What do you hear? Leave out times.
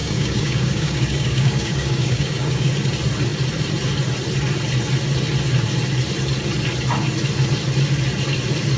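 1976 Hoover 620 top-loading washing machine filling, water spraying steadily from the inlet into the tub on a mixed hot-and-cold fill.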